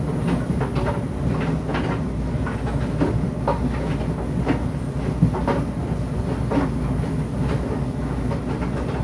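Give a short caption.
Electrolux tumble dryer running: the turning drum keeps up a steady low hum while the tumbling clothes drop against it in irregular soft knocks and clicks.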